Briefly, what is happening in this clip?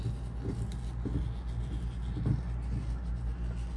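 Scissors cutting across a tissue-paper sewing pattern piece, a few soft, irregular snips and paper rustles over a steady low background hum.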